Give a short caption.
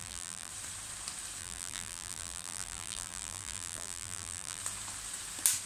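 Vegetables in tomato sauce frying in a granite-coated pan over a gas flame, a steady hiss.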